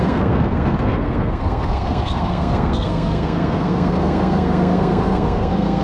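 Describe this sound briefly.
Go-kart engine running hard through a lap, its pitch falling and rising again and again as the kart slows for corners and accelerates out of them.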